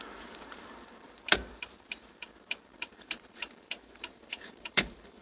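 Turn-signal flasher ticking steadily, about three ticks a second, with a sharper click from the indicator stalk as it is switched on about one and a half seconds in and off again near the end.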